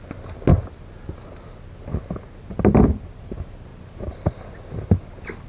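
Boots stepping on a small platform of round logs and then into snow: a few separate dull knocks and thuds, the loudest cluster about three seconds in.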